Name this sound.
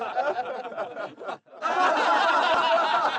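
laughter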